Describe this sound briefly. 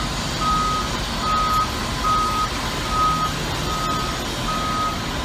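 Backup alarm of a fire truck beeping steadily at an even pace while the truck reverses, over the low hum of its idling diesel engine.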